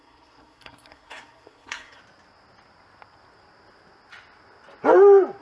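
A dog gives one loud, short bark about five seconds in, after a few faint clicks and rustles.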